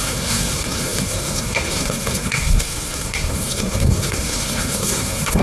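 Beaten egg and boiled potatoes frying in oil in a karahi, with a steady sizzle, while a wooden spatula stirs them. Scattered scrapes and knocks of the spatula against the pan, the loudest a little over five seconds in.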